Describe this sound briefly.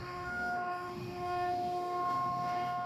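Computerized flat knitting machine running: a steady whine at one pitch that breaks off and resumes several times over a mechanical hum.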